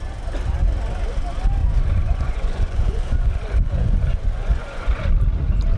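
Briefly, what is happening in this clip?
A large outdoor crowd of men shouting and calling over one another, many voices at once, over a constant heavy low rumble.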